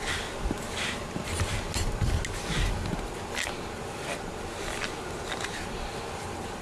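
A pink rubber grooming brush stroking through a cat's fur, a soft scratchy swish repeated about once a second, with a few sharper clicks in the middle.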